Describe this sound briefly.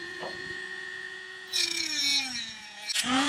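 Dremel rotary tool cutting down a plastic vent trim ring.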